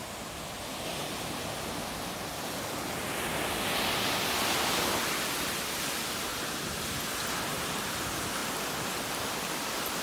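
Ocean surf breaking on a sandy beach: a steady wash of waves, swelling as a wave crashes about three and a half seconds in, then foam running up the shore.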